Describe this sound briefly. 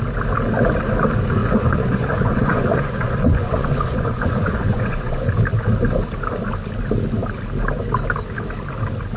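Lake water rushing and slapping against the rotomolded plastic hulls of a Hobie Tandem Island trimaran under sail. It makes a steady wash, broken by frequent short, sharp slaps.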